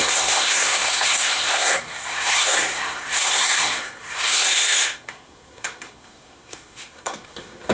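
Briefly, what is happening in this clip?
Electric mixer beating butter for cookie dough, its motor pitch wavering as the beaters work through the bowl.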